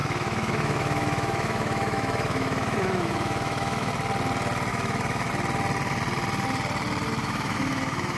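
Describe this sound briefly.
Engine of a rice combine harvester running steadily under load as it cuts and threshes the crop.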